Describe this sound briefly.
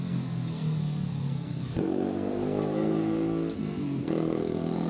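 Vehicle engines passing close on a road, a motorcycle among them.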